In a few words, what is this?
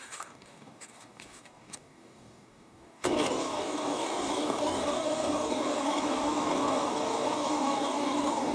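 electric motor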